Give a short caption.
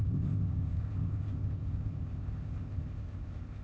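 The diesel engine of an Enviro400 double-decker bus, a converted diesel, heard from inside the lower deck as it drives.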